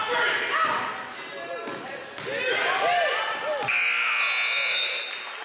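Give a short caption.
Indoor youth basketball game in a large gym: ball dribbling on the hardwood, sneakers squeaking and players and spectators calling out, all with hall echo.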